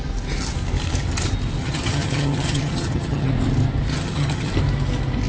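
Potato chips being crunched and foil chip packets crinkling, heard as many short sharp crackles over a steady low rumble.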